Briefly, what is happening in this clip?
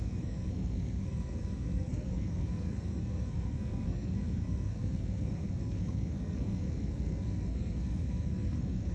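Steady low rumble of an airliner's engines and rushing air heard inside the passenger cabin during descent to landing.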